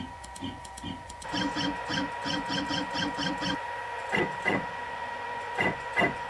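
Stepper motors of a Millright Carve King 2 desktop CNC jogging the router down toward an aluminum bar in short steps, with the router itself not running. After a few faint clicks, a run of quick, even buzzes about four a second gives way to a handful of single short moves, over a steady high whine.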